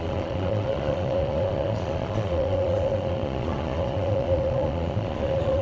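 Steady roar of an indoor skydiving vertical wind tunnel, its fans driving the airflow, with a steady humming tone over the rush of air.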